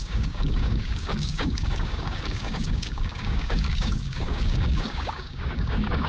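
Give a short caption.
Water splashing and rushing along a moving stand-up paddleboard.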